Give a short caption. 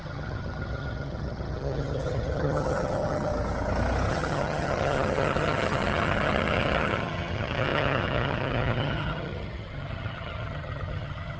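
John Deere 5210 tractor's diesel engine running as it tows.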